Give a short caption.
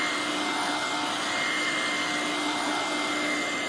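Hoover Help Mate vacuum cleaner running on carpet, with a steady high whine over the rush of air.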